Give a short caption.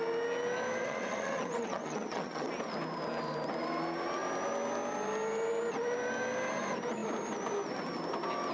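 Subaru rally car's turbocharged flat-four engine heard from inside the cabin, revving hard and climbing in pitch through each gear.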